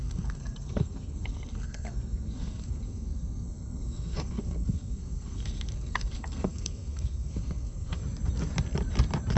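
Handling noise of a mesh fish trap and a plastic jerry can as snakehead are emptied from the trap into the can: scattered clicks and knocks over a steady low rumble. The knocks come thicker near the end.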